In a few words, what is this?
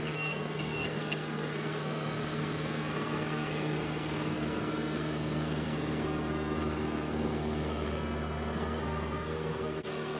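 skid steer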